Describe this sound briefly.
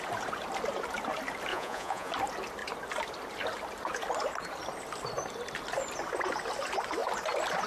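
Small lake waves lapping and splashing against shoreline rocks.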